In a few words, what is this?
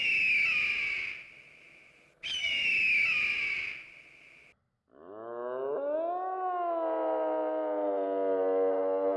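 duck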